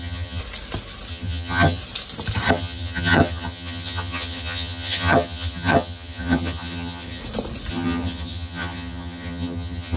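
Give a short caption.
Kitchen sink in use.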